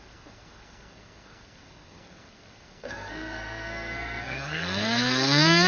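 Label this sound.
RC airplane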